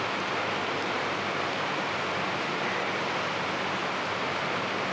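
Steady, even background hiss with a faint low hum underneath.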